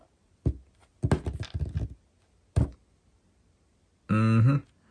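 Light knocks and clicks of hands and small plastic action-figure parts on a wooden tabletop: a single knock, then a quick run of taps about a second in, then one more. Near the end comes a short hummed voice sound.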